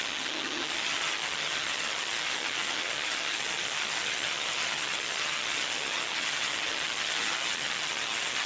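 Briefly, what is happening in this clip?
BPM5 liquid-fuel rocket engine firing at about 5 kN thrust.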